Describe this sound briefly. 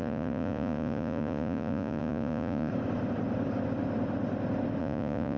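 Inside a MAN NÜ263 low-floor city bus under way: the engine's steady hum at an even pitch over rumbling road and tyre noise.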